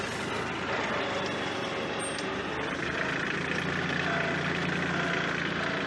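Massey Ferguson 1433 compact tractor's diesel engine running steadily as the tractor drives along, its low hum firming up about two and a half seconds in.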